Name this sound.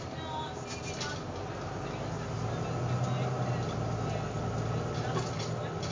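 bus engine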